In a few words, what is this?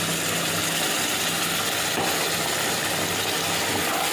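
frying pan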